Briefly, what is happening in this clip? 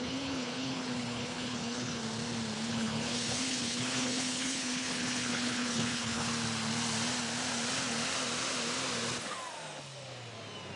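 Cummins diesel engine of a Ram pickup at full throttle pulling a sled, a steady high drone with a slight waver in pitch.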